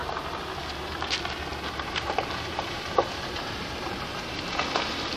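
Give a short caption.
Tyres of a Mercedes-Benz SUV crackling over a gravel dirt road as it rolls slowly closer.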